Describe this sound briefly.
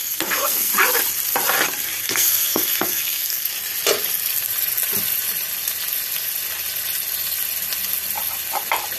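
Egg, korma and meatballs frying in hot oil in a pan, a steady sizzle.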